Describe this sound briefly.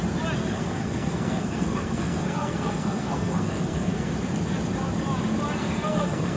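Distant spectator chatter and players' calls across a soccer pitch over a steady outdoor hum.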